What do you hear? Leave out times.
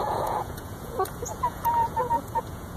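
A flock of hens clucking close by.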